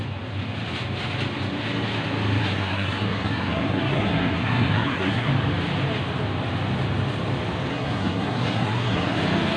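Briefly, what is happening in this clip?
A motor vehicle's engine running steadily under a constant rush of noise.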